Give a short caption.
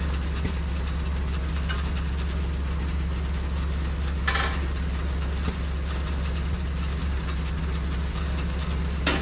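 Log truck's engine idling steadily.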